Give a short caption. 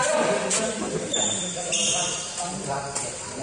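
Voices talking and calling out across a badminton court, broken by several sharp hits of rackets on the shuttlecock and short high squeaks from shoes on the court floor.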